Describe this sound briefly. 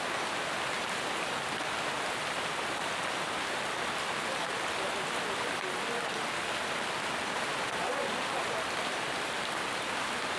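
Steady rain falling on jungle leaves.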